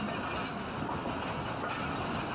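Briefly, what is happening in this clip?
Pakistan Railways railcar rolling along a station platform, its wheels clicking and knocking irregularly over rail joints and points under a steady running rumble.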